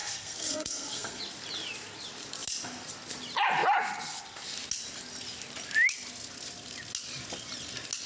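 Pit bull barking in short bursts: once at the start and twice in quick succession about three and a half seconds in, with a short rising squeak a couple of seconds later. Sharp clicks sound every second or so throughout.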